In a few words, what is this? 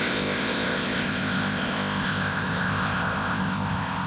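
tractor engine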